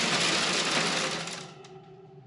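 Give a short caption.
Mixed grain feed poured into a galvanized sheet-metal feed trough.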